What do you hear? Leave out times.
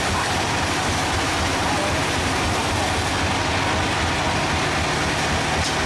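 Sawmill machinery running steadily: a loud, even mechanical din with a low hum underneath and no breaks.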